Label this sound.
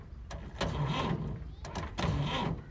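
tractor starter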